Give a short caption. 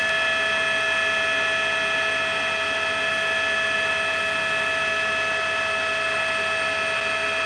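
Helicopter engine and transmission running steadily, a constant whine of several high tones over a hiss that does not change.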